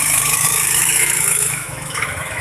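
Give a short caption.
Motor scooter engine running steadily.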